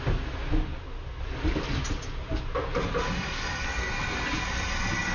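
A few knocks and clicks. Then, about two and a half seconds in, a Hoshizaki commercial ice maker starts its one-minute fill cycle: the inlet water valve opens and water rushes through with a steady hiss and a thin high whine.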